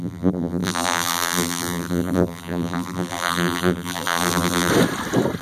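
A hooked alligator gar thrashing at the surface beside the boat, churning and splashing the water in uneven surges from about half a second in.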